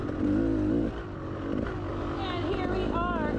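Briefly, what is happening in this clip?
Beta Xtrainer 300 two-stroke enduro dirt bike engine heard close up from on board while riding, its revs rising and falling continuously as the rider works the throttle.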